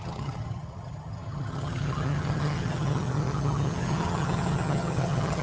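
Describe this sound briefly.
Class 37 diesel-electric locomotive 37884 and its English Electric V12 engine working hard under power ('thrash') as it approaches and passes at speed, hauling two unpowered Class 321 electric units. A high whistle rises over the engine note as it nears.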